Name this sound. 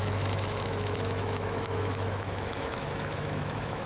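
road noise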